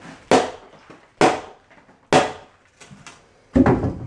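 Metal shovel chopping into and turning deck mud (dry-packed sand-and-cement mortar) in a plastic mortar tub: a sharp scraping strike about once a second, four times, the last one doubled.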